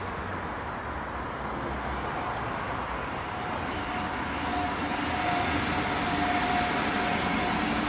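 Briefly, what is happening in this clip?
ICE 3 electric high-speed train running past on the tracks, growing louder as it approaches. Its rolling noise carries several steady whining tones from the electric drive.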